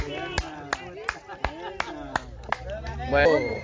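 Hand clapping in a steady rhythm, about three claps a second, celebrating a goal, with shouting voices between the claps. A man's shout rises near the end.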